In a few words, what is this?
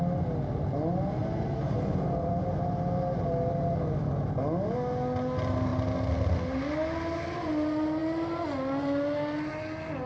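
drag car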